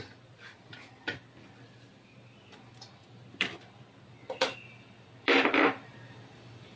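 Scattered short knocks and clinks of kitchenware being handled, the loudest a double clatter near the end, over a faint low steady hum.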